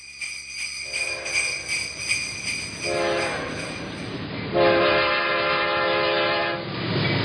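A diesel locomotive's multi-note air horn sounds three long blasts over a warning bell struck rapidly, about three strokes a second. The bell stops about halfway through, and after the last blast the loud rumble of the passing train takes over.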